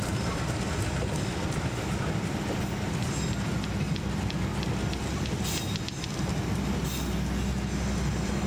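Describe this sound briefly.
KAI diesel-hauled passenger train running past close by: locomotive and coaches rolling along the rails in a loud, steady rush of noise.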